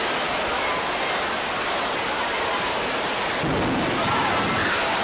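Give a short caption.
Heavy thunderstorm rain pouring down in a steady, dense hiss.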